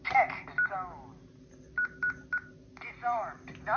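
Honeywell Lyric alarm panel touchscreen keypad beeping on each key press: four short, identical beeps at one pitch, the last three in quick succession, as the code is entered to cancel the alarm.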